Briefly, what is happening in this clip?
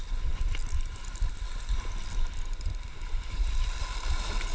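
Wind buffeting a body-worn camera's microphone, a steady low rumble, over sea water washing against rocks. Under it, a small spinning reel is being cranked quickly as a hooked fish is reeled in on light line.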